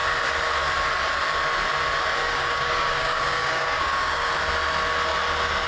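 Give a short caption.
Small handheld hair dryer running steadily: an even rush of air with a steady motor whine.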